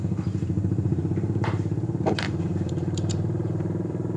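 A small engine idling steadily in the background with a pulsing hum, and a few sharp clicks and taps as a ratchet screwdriver and screw are handled.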